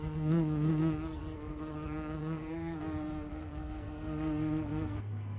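A flying insect buzzing steadily close by, its pitch wavering slightly as it moves; the buzz stops abruptly about four and a half seconds in.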